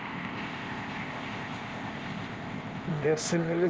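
Steady, even outdoor background noise with a faint low hum, and a man's voice speaking briefly near the end.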